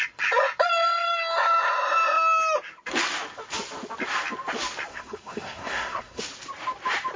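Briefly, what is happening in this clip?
A mixed flock of chickens and ducks calling: hens clucking and ducks quacking throughout.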